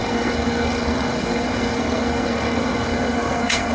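Heathkit SB-220 linear amplifier running with its high voltage fully up through a variac: a steady electrical hum over an even rush of noise, the amp working with no arcing. One sharp click sounds near the end.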